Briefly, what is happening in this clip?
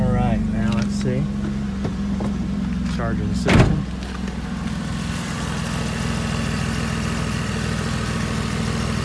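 Pontiac G6 engine held at a steady raised speed of about 2,500 rpm for a charging-system test, with a rattle from underneath that may just come from the way the car is parked.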